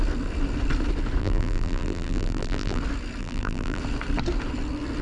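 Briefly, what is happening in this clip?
Yeti SB140 mountain bike ridden along rocky singletrack.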